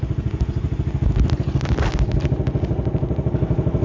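A vehicle engine idling steadily close by, with a fast, even pulse, and a few sharp clicks and knocks over it, the loudest about a second and two seconds in.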